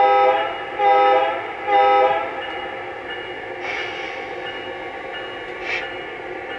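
A model diesel locomotive's onboard sound system sounding its horn in three long blasts, one after another, over a steady background hum. A brief hiss follows about three and a half seconds in.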